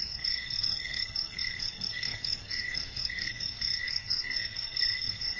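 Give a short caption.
Loud night chorus of insects.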